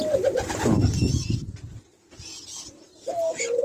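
Caged doves cooing. A long, steady coo trails off at the start, a brief rustling flurry follows about a second in, and another long coo begins near the end.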